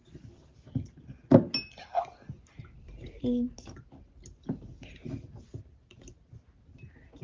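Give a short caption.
A spoon stirring turmeric into water in a drinking glass, clinking against the glass several times.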